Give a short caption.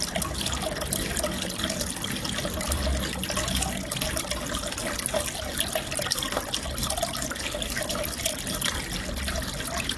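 Aquarium water trickling and bubbling steadily, with fine continuous drips and splashes.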